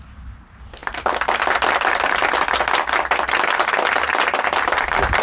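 Applause, a dense, even patter of many hands clapping, starting suddenly about half a second in and running on past the end.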